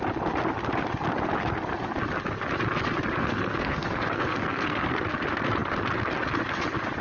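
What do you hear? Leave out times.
Express train running at speed, heard through an open coach window: steady wheel-on-rail rushing with a dense patter of clicks, and wind buffeting the microphone.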